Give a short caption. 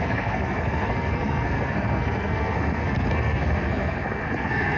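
Passenger train running at speed.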